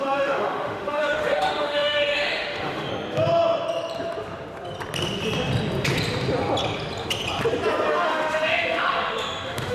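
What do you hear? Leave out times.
Futsal game in a reverberant sports hall: players calling out to each other.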